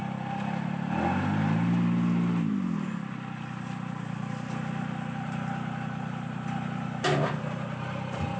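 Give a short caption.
Small plantation mini tractor's engine running.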